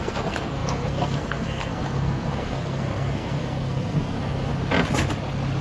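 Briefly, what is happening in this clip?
A boat's motor hums steadily at a low pitch under a few small clicks and knocks.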